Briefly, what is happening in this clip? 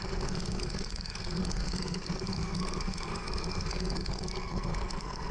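Onboard sound of a Traxxas 1/16 Summit electric RC truck driving through long grass: the motor and gears whine, rising and falling in pitch with the throttle, over the swish of grass against the truck.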